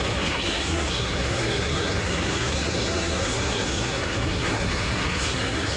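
A steady low hum with a hiss over it, like a machine running, with a few faint light clicks.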